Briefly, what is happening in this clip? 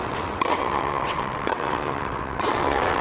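Tennis ball being hit back and forth in a rally.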